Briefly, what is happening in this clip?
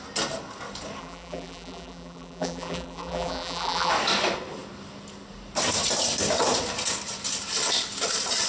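A metal stovetop grill pan and grate being unpacked: metal clatter as they are lifted and set down, with rubbing and scraping of styrofoam packing pieces and cardboard in irregular bursts.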